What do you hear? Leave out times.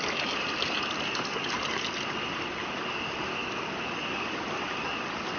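Shallow stream water running and trickling over rocks, a steady wash of sound with a steady high tone over it.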